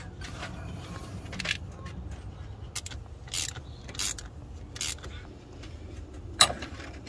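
Hand tools clicking and scraping against metal fittings while a rubber coolant hose is fitted in a diesel engine bay: a handful of short sharp ticks spread over a few seconds, and one louder click near the end, over a steady low hum.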